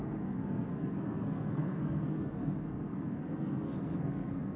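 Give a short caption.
Steady road and tyre noise heard inside the cabin of a Kia EV6 electric car driving on the road, with no engine sound. A few faint short clicks and soft pips are scattered through it.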